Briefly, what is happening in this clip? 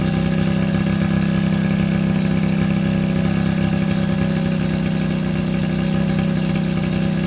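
Yamaha Chappy LB50's 49 cc two-stroke single-cylinder engine running at idle, warming up after a cold start.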